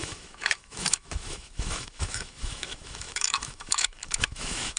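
Handling noise at the rifle: irregular metallic clicks, clinks and scrapes with dull low knocks, typical of working a bolt-action rifle and handling cartridges before the last shot.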